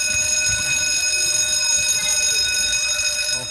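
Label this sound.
bell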